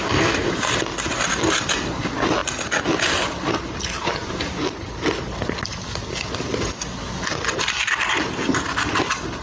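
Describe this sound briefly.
Crushed ice crunching and crackling as it is chewed, with a metal spoon scraping and scooping ice in the bowl.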